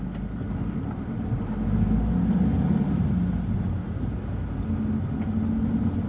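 Car engine and road noise heard from inside the cabin while driving, a little louder from about one and a half seconds in.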